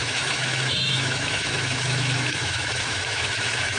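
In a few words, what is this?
frying meat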